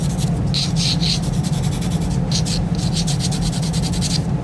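Graphite pencil scratching across drawing paper in a run of long strokes with brief pauses between them, over a steady low hum.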